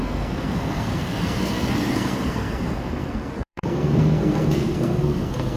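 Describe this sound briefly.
City street traffic noise with a vehicle engine running.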